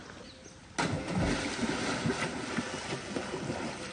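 A sudden loud splash of water about a second in, followed by a few seconds of continued splashing and churning as people swim.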